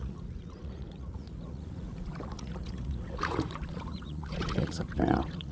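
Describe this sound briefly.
Shallow water splashing and sloshing in irregular bursts as a hooked fish is drawn through it to the water's edge.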